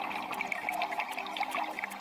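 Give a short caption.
Scuba diver's exhaled air bubbling and crackling underwater, a steady dense stream of small pops and clicks.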